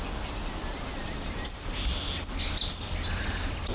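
Outdoor background noise: a steady low rumble with several short, high bird chirps, mostly about midway.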